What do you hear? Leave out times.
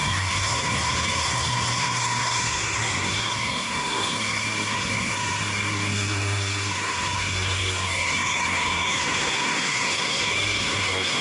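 Murata D1U-W-2000-48-HB4C power supply's small high-speed cooling fan running with the unit powered up, a steady rushing whine with several high tones.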